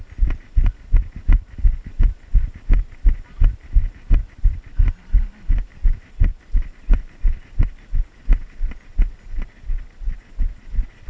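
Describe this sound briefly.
A runner's footfalls on a trail.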